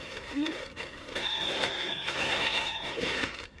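Tissue paper rustling and crinkling as a jewellery gift box is opened, louder from about a second in. A steady high tone with overtones is held for about two seconds over the middle of the rustling.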